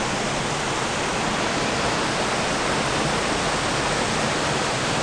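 Abiqua Falls, a waterfall plunging into its pool, giving a steady rush of falling water.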